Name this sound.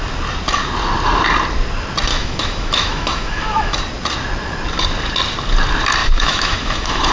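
paintball marker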